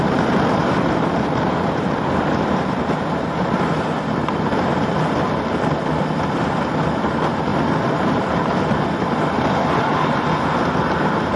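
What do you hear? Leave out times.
Honda CB1100RS air-cooled inline-four engine running steadily at cruising speed, heard from on board with heavy wind rush over the microphone.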